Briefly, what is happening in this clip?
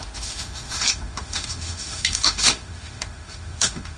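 Paper being folded and creased by hand on a wooden tabletop: scattered crisp crackles and taps as the sheet is handled and pressed flat, over a faint steady low hum.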